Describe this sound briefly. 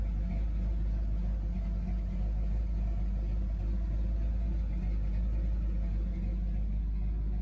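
Ford 400 cubic-inch V8 with a mild cam idling steadily through a dual Flowmaster exhaust.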